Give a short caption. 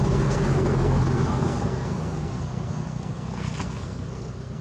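A motor vehicle passing.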